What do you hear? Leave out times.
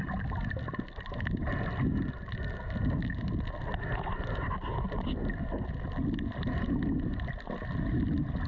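Loud, continuous churning and gurgling of water close to a GoPro, over a low steady drone.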